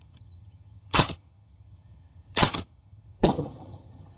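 Three sharp cracks of airsoft gunfire, spread over about two seconds; the last one rings on briefly.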